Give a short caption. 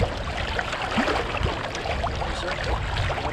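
Water lapping and splashing against a Catalina 22 sailboat's hull, a continuous irregular crackle of small splashes, with wind rumbling on the microphone underneath.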